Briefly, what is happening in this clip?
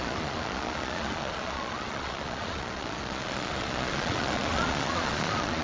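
Small sea waves breaking and washing in steadily on a beach, mixed with the faint shouts and chatter of many bathers in the water, and wind on the microphone.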